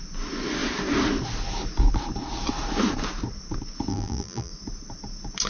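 Crickets chirping steadily in the background. Over them comes a soft rustling, breathy noise for the first few seconds, then a scatter of small clicks and a sharp tick near the end.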